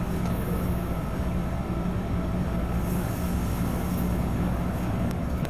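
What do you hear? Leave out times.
Steady low rumble and hum of train and road traffic.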